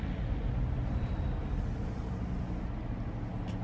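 Steady low rumble of a car's engine and road noise heard inside the cabin, with a couple of light clicks near the end.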